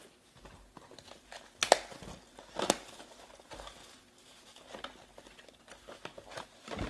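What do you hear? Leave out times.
Plastic shrink wrap crinkling and tearing as it is pulled off a sealed trading-card box, with scattered sharp clicks and knocks of cardboard boxes being handled.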